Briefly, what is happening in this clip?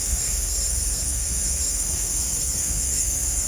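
Insects chirring steadily over a low, uneven rumble.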